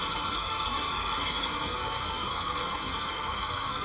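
Steady hiss of water flowing through the test rig at about 1.1 gallons per minute and running out into a sink.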